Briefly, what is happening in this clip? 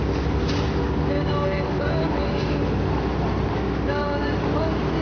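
Steady low drone of a diesel passenger train idling at the platform, with people's voices over it.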